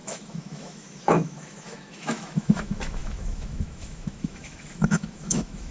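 Irregular knocks and thuds from work on the timber roof rafters of a cinder-block house: boots on the block walls and wood being handled, with a low rumble from about halfway.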